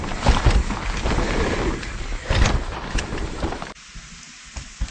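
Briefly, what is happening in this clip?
Mountain bike riding down a dirt forest trail: tyre noise, wind on the microphone and the clatter of the bike over the ground, with many short knocks.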